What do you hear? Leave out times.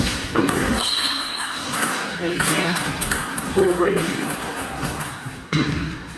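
Table tennis ball being hit back and forth in rallies: many sharp clicks of the celluloid ball off the bats and bouncing on the table, with people talking in the background.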